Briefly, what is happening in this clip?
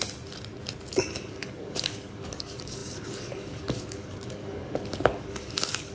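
Plastic packaging sheet crinkling in short bursts, mixed with light clicks and taps as a smartphone is handled and lifted out of its cardboard box.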